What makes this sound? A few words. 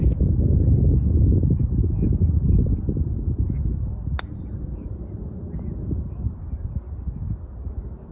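wind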